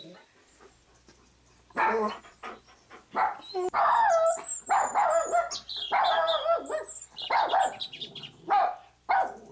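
Puppy barking and yipping: a quick run of short, high barks and yelps that starts about one and a half seconds in and keeps going, some with a squeaky, whining edge.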